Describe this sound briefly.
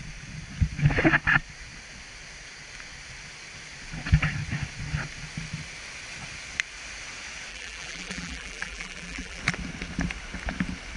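Small creek waterfall and its cascades rushing steadily over rock ledges, flowing strongly. A few short knocks and bumps sound over the water.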